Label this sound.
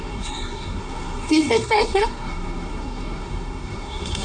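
budgie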